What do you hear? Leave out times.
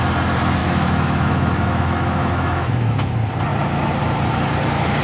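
Engine of the moving vehicle running steadily, with road and wind noise.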